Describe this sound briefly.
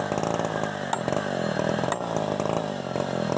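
Stihl chainsaw running at full throttle while cutting through a teak log.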